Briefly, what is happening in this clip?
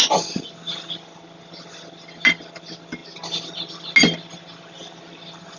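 A steel spoon clinking against a stainless steel pot as curry is spooned out.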